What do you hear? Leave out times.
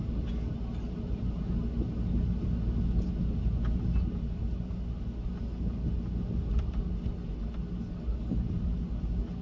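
Jet airliner cabin noise while taxiing, heard from a window seat: a steady low rumble of the engines and rolling gear with a constant hum, and a few faint ticks.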